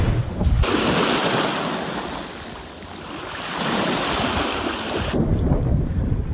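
Wind buffeting the microphone, then small waves washing up a sandy beach, a hiss that ebbs and swells once before cutting off. Near the end the wind rumble on the microphone returns.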